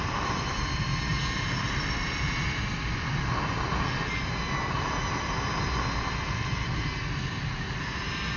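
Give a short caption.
Energica Eva electric motorcycle under way, its electric drive whining faintly, the pitch rising and falling with speed, under heavy wind and road rumble on the handlebar-mounted camera.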